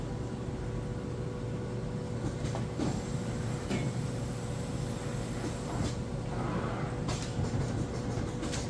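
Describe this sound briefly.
Firtina automatic laser pocket-slitting and zipper-setting sewing machine running.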